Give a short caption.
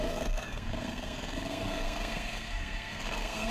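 Dirt bike engine running under load on a trail, its pitch rising and falling repeatedly as the throttle is worked, with wind rumble on the helmet microphone.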